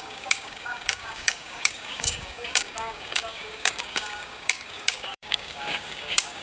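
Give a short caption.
Knife strokes chopping and paring the rind off sugarcane stalks.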